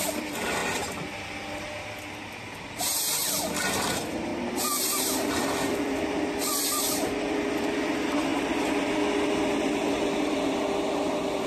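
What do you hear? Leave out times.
John Deere 953MH tracked harvester working with its Waratah 622B processing head: the diesel engine and hydraulics run steadily, with several short sharp bursts of noise as the head feeds and cuts the stem.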